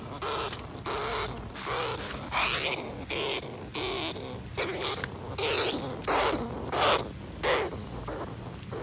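Large rat caught in a chicken-wire cage trap, giving a run of short, harsh squeaks about two a second, loudest about six to eight seconds in.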